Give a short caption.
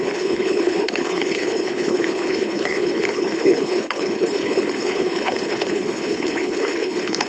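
Steady rain falling on the river and the small open boat, a constant hiss broken by irregular sharp ticks of drops.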